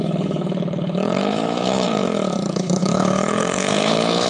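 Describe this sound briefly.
Honda Supra motorcycle's four-stroke single-cylinder engine, fitted with a PWK 32 carburettor on an otherwise stock engine, revving up and down again and again as it is ridden.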